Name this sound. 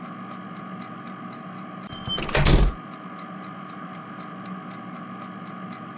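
cricket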